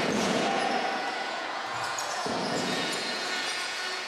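A basketball being dribbled and bounced on a hardwood court, heard faintly over the murmur of a crowd in a sports hall.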